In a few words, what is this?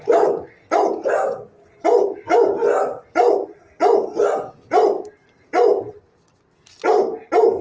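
dog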